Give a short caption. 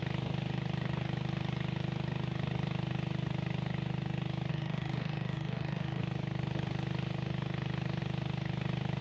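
Small boat engine running steadily at cruising speed, propelling a narrow boat through the water, with a constant low drone that does not change in pitch.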